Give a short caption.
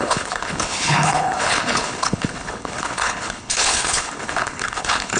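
Thin plastic carrier bag crinkling and rustling in irregular bursts as takeout food is unpacked from it, with a few sharp light knocks.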